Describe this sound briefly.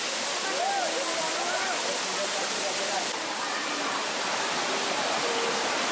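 Steady rush of a waterfall and the stream running over rocks.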